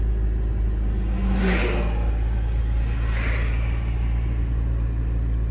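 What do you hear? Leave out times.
Car interior noise while driving.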